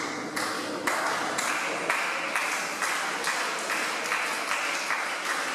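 Wrestling crowd clapping in unison in a steady rhythm, about two claps a second.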